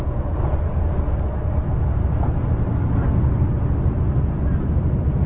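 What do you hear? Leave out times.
Inside a bus at highway speed: steady low rumble of the engine and tyre and road noise.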